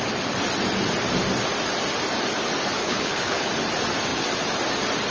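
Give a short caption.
Heavy rain falling steadily on dense forest foliage, a constant hiss of drops on leaves.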